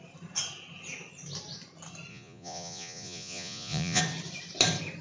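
Fresh fenugreek leaves tipped from a plastic colander into a steel mixing bowl of flour: soft rustling with a few sharp knocks, the loudest near the end.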